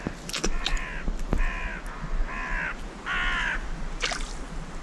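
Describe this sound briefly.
A crow-like bird cawing repeatedly, about nine harsh calls in short runs, with a few faint clicks from fishing tackle being handled.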